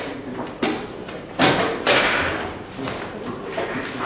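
Wooden chess pieces knocked down on the board and the chess clock pressed in quick blitz play: four sharp knocks in the first two seconds, the last two the loudest.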